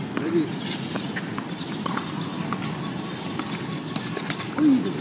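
A few sharp knocks of a tennis ball being struck by a racket and bouncing on a hard court, faint against an outdoor background with birds chirping.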